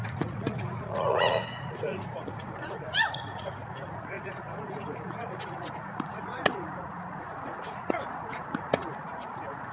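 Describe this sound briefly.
Tennis balls being struck by racquets and bouncing on an outdoor hard court during a doubles rally: sharp pops spread through.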